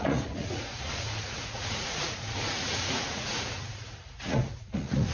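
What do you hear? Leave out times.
A tablecloth rustling as it is shaken out and spread over a dining table.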